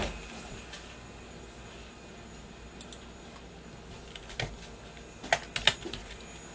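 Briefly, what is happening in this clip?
Computer keyboard keys clicking in short, scattered bursts of typing.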